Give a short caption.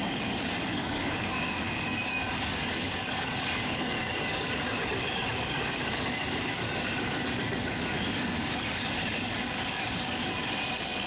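Norfolk Southern intermodal freight cars (flatcars with semi-trailers and double-stack well cars) rolling past: a loud, steady rumble of steel wheels on rail, with thin high wheel squeal drifting in and out.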